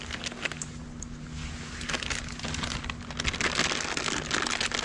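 Small clear plastic bag crinkling as it is handled and opened, sparse crackles at first, then a dense run of crinkling from about two seconds in.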